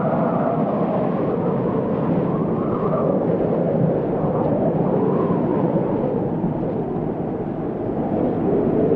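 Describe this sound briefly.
Snowstorm wind blowing in gusts, with a wavering, rising-and-falling howl.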